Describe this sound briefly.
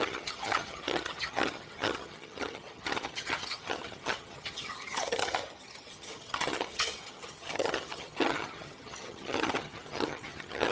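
Teeth biting and chewing a hard frozen ice bar: a steady run of loud, sharp crunches and cracks, with a couple of brief pauses between bites.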